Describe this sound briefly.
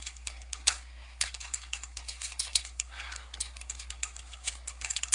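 Typing on a computer keyboard: a run of irregularly spaced key clicks, over a steady low hum.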